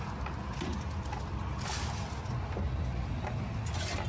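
Steady low rumble of street traffic, with a few light taps and knocks as toasted bread slices are laid down one by one on a wooden counter; the sharpest tap comes about a second in.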